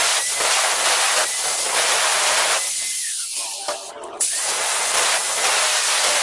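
Angle grinder with an abrasive cut-off disc cutting through square steel tubing: a loud, steady grinding hiss with a faint motor whine. It eases off briefly about halfway through, then bites in again.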